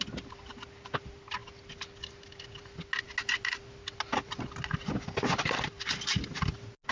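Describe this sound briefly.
Small metal screws and washers clicking and clinking as parts are screwed onto a radio mounting board with a screwdriver.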